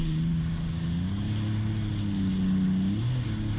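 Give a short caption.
2018 Sea-Doo RXT-X 300 personal watercraft's supercharged three-cylinder Rotax engine, fitted with a Riva Racing free-flow exhaust, running at speed on the ocean.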